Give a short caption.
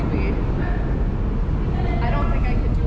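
Wind buffeting the microphone on the deck of a moving ferry: a heavy, steady low rumble, with a few brief snatches of voice.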